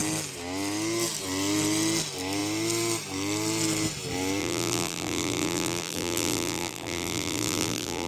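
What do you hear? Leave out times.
Petrol brush cutter (motorised scythe) engine running hard while mowing grass.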